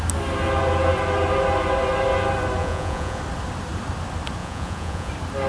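Horn of an approaching Norfolk Southern freight locomotive, out of sight, sounding a chord of several notes. One long blast fades out about halfway through, and a second starts near the end, over a steady low rumble.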